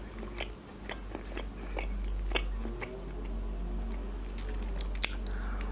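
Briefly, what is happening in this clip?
A person biting into and chewing a Georgian khinkali, a boiled meat dumpling, with many scattered short mouth clicks and smacks.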